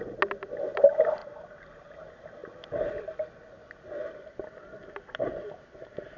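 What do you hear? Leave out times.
Muffled underwater sound picked up through a submerged camera's waterproof case: water sloshing and gurgling, with scattered irregular knocks and clicks.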